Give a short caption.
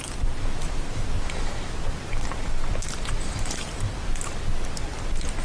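A person chewing a mouthful of pepperoni pizza close to a microphone, with irregular mouth clicks and smacks throughout.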